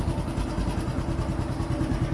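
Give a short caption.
Honda Wave 110i's single-cylinder four-stroke engine idling steadily, with an even rapid beat.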